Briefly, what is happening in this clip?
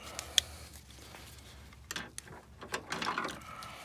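Scattered sharp plastic clicks and handling noise as a wiring harness connector is worked on a car's under-hood fuse box by hand and screwdriver.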